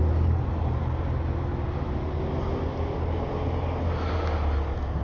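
Motorcycle engine idling with a steady low rumble. Further off, a BMW M6's engine faintly rises and falls in pitch.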